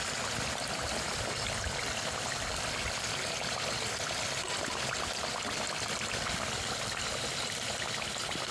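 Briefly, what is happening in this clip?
Spring rolls deep-frying in hot oil: a steady sizzle and bubbling, broken by scattered small pops and crackles.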